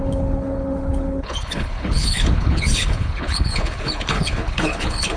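A steady droning hum with low rumble, which cuts off suddenly about one and a half seconds in. After that come scattered metallic clicks, knocks and short high squeaks as the crew handle an artillery piece's mechanism.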